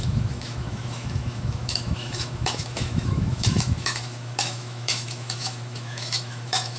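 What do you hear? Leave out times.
Metal spoon and fork clinking and scraping against a ceramic plate and bowl as mashed potato is scraped off, in irregular sharp clinks.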